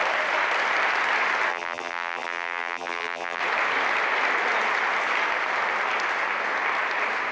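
Audience applauding a won point in a table tennis match: steady clapping that eases off slightly toward the end.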